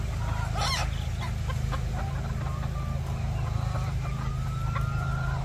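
Bantam chickens clucking and calling, with one louder, wavering call about half a second in and a drawn-out call near the end, over a steady low hum.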